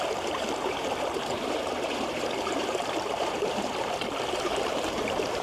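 Shallow creek water running steadily over a stony riffle.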